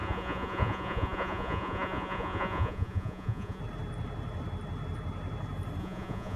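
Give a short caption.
CNC-converted Bridgeport milling machine running an engraving program: its ClearPath servo motors and ball screws drive the axes with a steady whine while the Tormach engraving tool traces its path.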